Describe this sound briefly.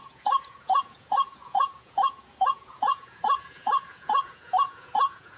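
White-breasted waterhen calling.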